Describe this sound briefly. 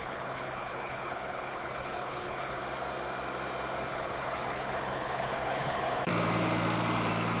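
Small garden tractor's engine running steadily as it pushes snow with a front blade, slowly getting louder as it approaches.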